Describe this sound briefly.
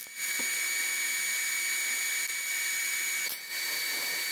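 TIG welding arc fusing a muffler onto an exhaust header pipe.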